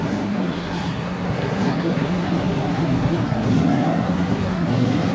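A steady mechanical hum, a low drone made of several even tones that holds level throughout, with a brief snatch of voice about one and a half seconds in.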